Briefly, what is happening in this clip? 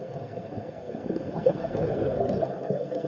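Scuba breathing through a regulator underwater.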